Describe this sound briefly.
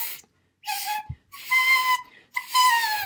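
A strip of paper stretched taut and blown across at the lips, like a blade-of-grass whistle: about ten short blows, each a wavering, whistle-like tone over breathy hiss. The paper's straight edge splits the air stream and sets the paper vibrating rapidly, the same air-splitter action that makes woodwind instruments sound.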